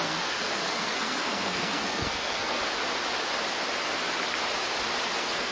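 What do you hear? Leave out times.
Steady rushing noise during a chairlift ride.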